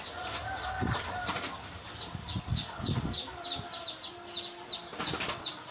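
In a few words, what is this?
bird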